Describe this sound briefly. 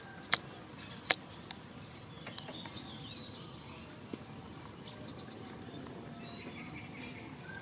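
Birds chirping here and there.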